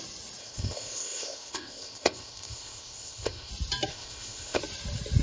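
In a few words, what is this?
butter sizzling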